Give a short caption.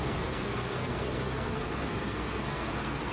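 City buses' engines running as they stand at and pull away from a kerbside stop, over a steady wash of street traffic; the low engine rumble swells and fades as buses move.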